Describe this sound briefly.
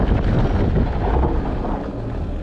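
Wind buffeting an action-camera microphone during a mountain-bike ride.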